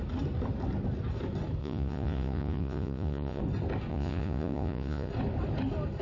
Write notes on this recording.
At the street during the Cluj City Festival Cilele 2014. The sound of the french performance group - scena urbana - point of view. /276204512560657/?ref=22, international city scapes - field recordings and social ambiences